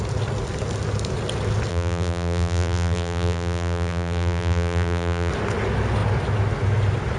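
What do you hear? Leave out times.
Steady rumble and hiss of a moving bicycle ride: wind on the microphone and tyres on asphalt, with scattered light clicks and rattles.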